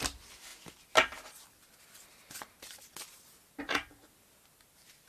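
Tarot cards being handled and laid down on a table: short crisp papery snaps and slides of card stock, one right at the start, the loudest about half a second in, another about three and a half seconds in, with faint rustles between.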